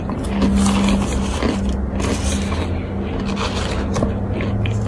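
Crunchy baked starch chunks being bitten and chewed: a run of crisp crunches and crackles, with one sharp click near the end.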